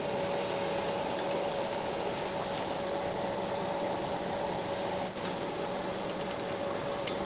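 Crickets chirring steadily, a continuous high-pitched drone, with a faint steady hum beneath it.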